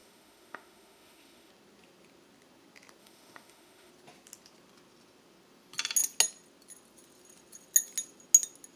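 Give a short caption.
Metal spinnerbait blades and wire clinking and jingling as the lure is handled and turned in the fingers. The clinks come in short irregular clusters, each with a brief high ring.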